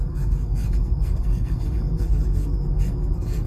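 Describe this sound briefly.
Willow charcoal stick scraping over sketchbook paper in a run of short, quick strokes.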